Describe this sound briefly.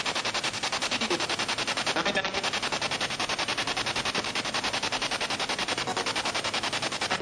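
Spirit box sweeping through radio stations: fast, even chopping static with brief scraps of voices, broken by a few short dropouts. One scrap is read as the word "come".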